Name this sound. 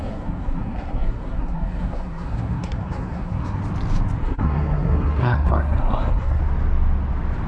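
road traffic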